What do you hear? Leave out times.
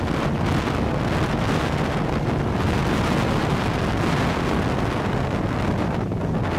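Twin Mercury 496 HO V8 sterndrive engines of a 36 ft Pantera offshore powerboat running at high speed, a steady low hum under loud wind buffeting the microphone and rushing spray.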